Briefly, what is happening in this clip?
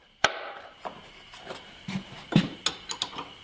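Clicks and knocks of workpiece and clamps being handled.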